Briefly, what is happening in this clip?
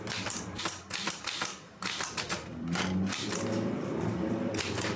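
Corona portable typewriter being typed on: a quick, irregular run of key strikes, the typebars clacking against the paper.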